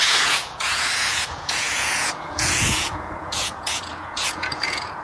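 A Rust-Oleum Turbo Can clear coat aerosol hissing in a series of short spray bursts, stronger in the first half. Wind rumbles on the microphone, with a low buffet about two and a half seconds in.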